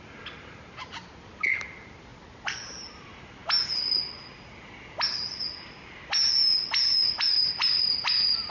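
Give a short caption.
Superb lyrebird singing: loud, sharp whistled notes, each a quick downward sweep that settles on a steady high pitch. A few soft chirps and scattered notes come first.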